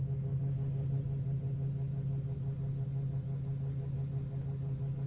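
John Deere combine running steadily as heard inside its cab, a constant low engine hum with the machinery drone of unloading soybeans through the auger.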